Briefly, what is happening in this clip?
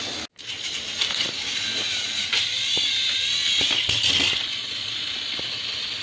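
Battery-powered toy train engines running on plastic track: small electric motors whirring, with their plastic gears and wheels rattling and clicking.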